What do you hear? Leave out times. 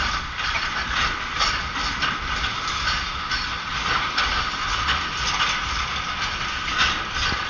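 Freight train of tank cars rolling past: steel wheels clattering and clicking over the rail joints, with a steady high-pitched squealing tone from the wheels on the rails.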